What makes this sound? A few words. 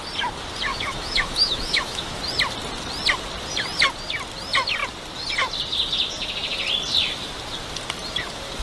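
bird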